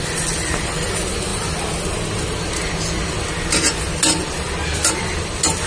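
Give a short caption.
Masala-stuffed okra sizzling faintly in a stainless-steel pan, cooked without oil.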